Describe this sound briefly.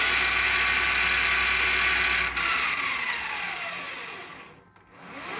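Mac Afric BV20BL bench lathe.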